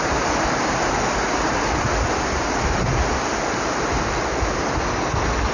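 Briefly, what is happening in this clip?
Wind buffeting the phone's microphone in uneven low gusts, over a steady rushing hiss of rain.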